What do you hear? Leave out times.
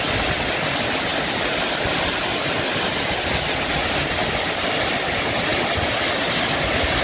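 Steady rushing of a waterfall cascading down a rock face into a pool.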